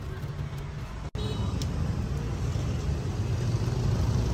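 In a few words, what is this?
cleaver chopping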